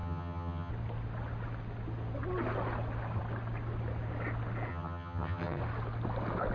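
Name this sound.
fish splashing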